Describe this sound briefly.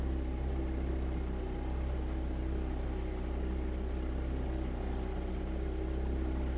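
Motorboat engine running steadily at an even pitch as the boat cruises along.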